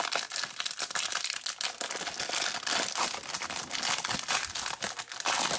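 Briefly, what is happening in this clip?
Clear cellophane wrapper of a pack of Select basketball cards crinkling and tearing as it is peeled off the card stack by hand, a dense run of small crackles.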